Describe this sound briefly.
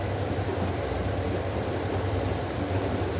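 Thick bean curry simmering on a low flame in a clay pot, giving a steady soft bubbling hiss. A wooden spatula stirs it, with a few faint knocks against the pot.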